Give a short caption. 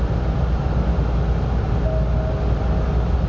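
Hanshin 5500 series commuter train giving a steady low rumble.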